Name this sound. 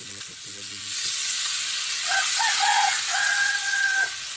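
rooster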